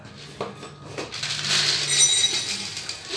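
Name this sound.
pouring cat food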